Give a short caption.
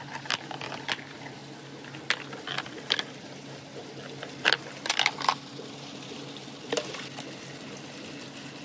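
Small billiard balls rolling and knocking along a plastic rain-gutter marble run with water flowing through it.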